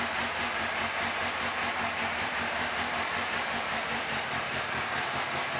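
2001 Suzuki GSX-R750's inline-four engine idling steadily.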